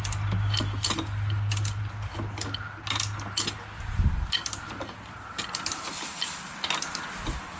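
Ratchet wrench clicking in short irregular spurts, with light metal clinks of tool and chain, as a Yamaha WR400F crankshaft is turned slowly by hand to feed the cam chain onto its sprocket. A low steady hum underneath stops about halfway through, with a thump.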